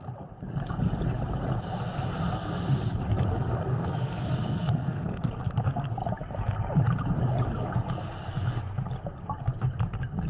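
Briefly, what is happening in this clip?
Scuba breathing heard underwater.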